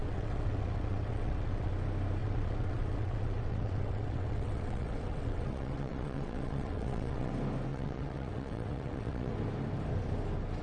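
Semi-truck's diesel engine running, heard from inside the cab as the tractor-trailer creeps forward in drive for a service-brake test. It is a steady low drone that eases off after about six seconds as the brakes are applied.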